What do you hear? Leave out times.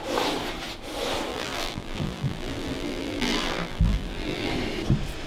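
Hands massaging a person's neck and jaw: irregular rubbing and rustling of skin against skin and cloth.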